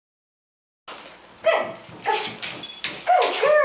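Silence for about the first second, then a dog giving a run of short, high-pitched yips and whines that rise and fall in pitch.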